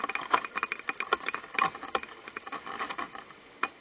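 Small wavelets lapping and trickling against rocks at the water's edge: a faint, quick, irregular patter of little clicks and gurgles.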